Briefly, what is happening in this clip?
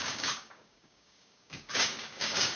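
Hard plastic toy figures and parts clattering and a plastic bag rustling as hands rummage through a crate of toys.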